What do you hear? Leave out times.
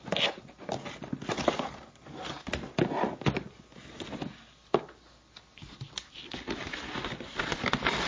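Woven bamboo picnic basket and plastic storage containers being handled.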